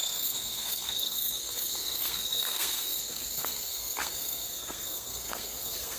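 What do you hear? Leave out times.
Insects trilling steadily in high, unbroken tones, with scattered soft footsteps and rustles in the grass.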